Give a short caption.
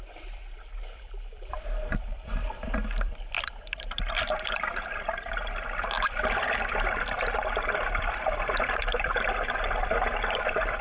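Swimmers' kicks and arm strokes churning the pool water, heard underwater: a steady rushing, bubbling wash over a low hum.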